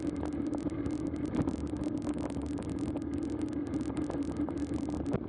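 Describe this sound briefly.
A vehicle travelling slowly along a paved road, heard from a camera mounted on it: a steady hum with scattered knocks and rattles.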